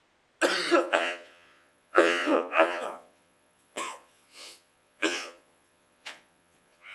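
A person coughing repeatedly in short harsh bursts, two loud fits of two or three coughs each, then weaker single coughs tapering off toward the end.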